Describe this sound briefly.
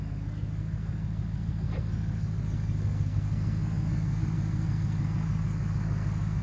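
Ram 1500 5.7 L Hemi V8 with a muffler delete, factory resonators kept, running through its exhaust.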